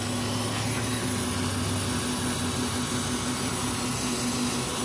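Steady running hum of a pickup truck's engine bay with the hood open: a constant low tone over an even whir, with a lower hum that fades about two seconds in.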